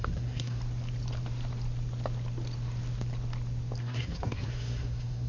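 Two people chewing bites of smoked hard-boiled egg: faint, soft, scattered mouth clicks over a steady low hum.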